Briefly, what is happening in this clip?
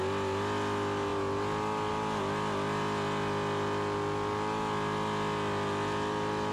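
V8 jet sprint boat engine running hard at high revs. Revs hold nearly steady.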